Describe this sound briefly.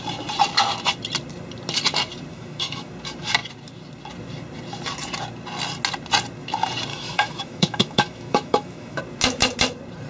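Handling noise from a hard plastic 3D-printed hopper being picked up and turned in the hands: rustling and scattered clicks.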